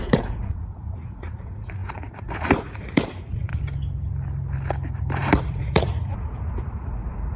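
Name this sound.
softball pitch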